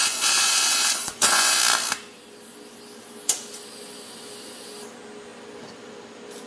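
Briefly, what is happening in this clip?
TIG welding arc on aluminium.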